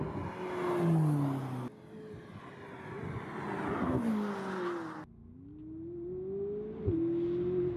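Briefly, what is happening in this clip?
McLaren Sports Series car's 3.8-litre twin-turbo V8 accelerating hard through the gears, the engine note climbing and dropping at each upshift.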